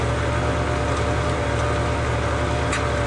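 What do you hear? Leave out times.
Wood-Mizer hydraulic portable bandsaw mill's engine running at a steady speed, a constant drone.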